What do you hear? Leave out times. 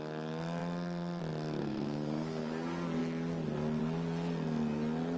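Radio-controlled aerobatic model airplane's engine and propeller, the pitch rising and falling constantly as the throttle is worked.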